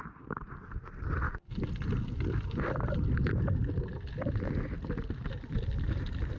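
A splash as the camera goes under the sea surface, then muffled underwater sound through the camera housing during a dive: a dense low rumble with many scattered clicks and crackles.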